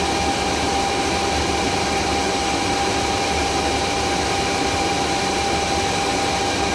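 Air handler supply fan running steadily on its variable frequency drive at about 30 Hz: an even rushing hum with a faint steady high tone.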